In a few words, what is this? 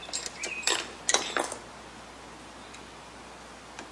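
scissors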